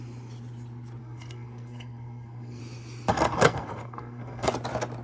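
Handling noise from circuit boards being swapped and turned over in the hands: a short cluster of clicks and rustles about two and a half seconds in, and a second, shorter one near the end, over a steady low hum.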